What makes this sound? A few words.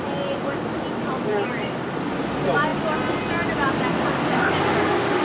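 street traffic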